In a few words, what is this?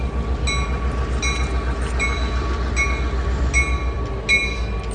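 train bell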